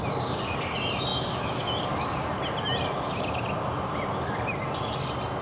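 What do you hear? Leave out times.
Small garden birds chirping, many short calls in quick succession, over a faint steady background noise.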